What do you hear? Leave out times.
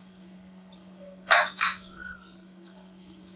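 White plastic filter housings of an RO/DI water purifier being handled and opened.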